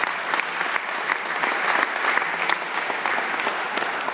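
Audience applauding, many hands clapping at once, starting to die away near the end.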